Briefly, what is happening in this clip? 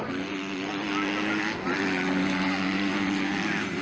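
Motocross dirt bike engines racing on the track, held at high revs with the pitch stepping up and down as the riders shift and roll on and off the throttle.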